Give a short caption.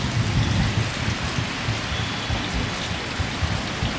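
521 series electric train rolling away from the platform, its low rumble fading under a steady hiss of rail and air noise.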